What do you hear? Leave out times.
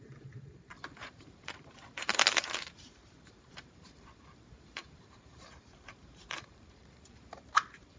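Hands handling small plastic toys and a glitter-coated plastic surprise egg.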